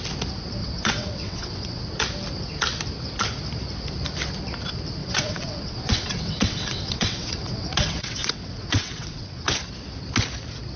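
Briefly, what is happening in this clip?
Large knife chopping into the base of a thin sapling.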